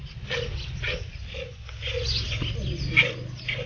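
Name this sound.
milking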